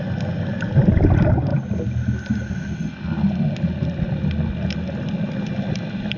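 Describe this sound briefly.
Underwater sound of a scuba diver breathing through a regulator: a short hiss on each inhale.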